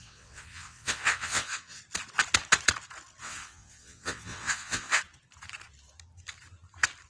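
Gritty crunching and scraping steps on sandy, hard-packed ground, in irregular clusters of quick sharp scratches with short pauses between.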